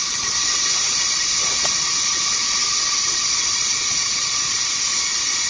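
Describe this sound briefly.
Steady high-pitched drone of an insect chorus in forest, several pitches held without a break.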